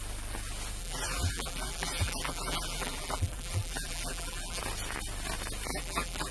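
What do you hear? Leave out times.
A steady low hum under a constant hiss.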